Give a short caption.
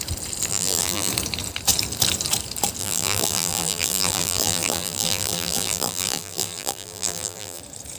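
A utensil striking quickly and repeatedly inside a steel tumbler while crushing green chilies and herbs.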